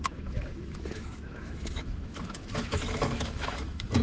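Scattered clicks and rattles of fishing gear being handled aboard an aluminium jon boat, busiest around the middle, with a sharp knock just after four seconds in, over a low steady wind rumble.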